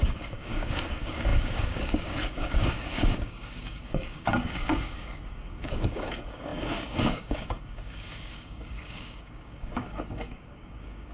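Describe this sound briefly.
Bubble wrap and cardboard rustling and crinkling as bubble-wrapped plastic headphone stands are pulled out of a cardboard box and set down on a desk, with a few sharper knocks.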